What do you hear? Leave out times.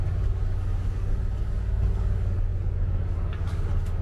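4x4 expedition truck's engine running steadily while driving, a loud low rumble.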